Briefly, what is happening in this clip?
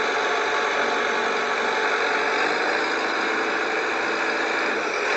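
Toy JCB excavator running with a steady, unchanging engine-like whir.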